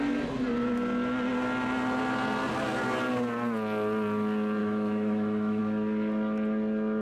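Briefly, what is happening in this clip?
Peugeot 106 rally car engine revving hard through a run of tight corners, its pitch climbing and dropping with each gear change and lift.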